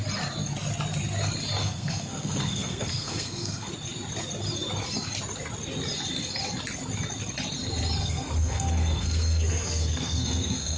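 Forest insects chirping and trilling steadily in high, repeated calls. A low steady hum swells in about eight seconds in.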